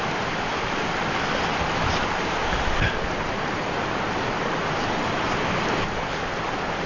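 Steady rush of a mountain stream running close by, with a few short sharp clicks over it.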